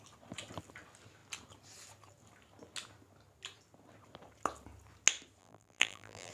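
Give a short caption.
Two people eating rice and chicken curry with their hands: chewing and mouth clicks come irregularly, with fingers working the rice on the plates. A few sharper clicks stand out late on.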